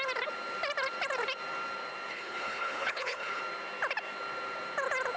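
A 240-grit sanding disc on a soft pad, spun by a wood lathe through a drill chuck, rubbing against the inside of a wooden bowl. About five short squealing scrapes, each falling in pitch, come each time the bowl is pressed onto the disc, over a steady machine whine.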